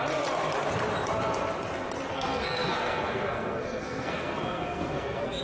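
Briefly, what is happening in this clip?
Basketball bouncing on a hardwood gym floor during play, with players' voices in a large hall.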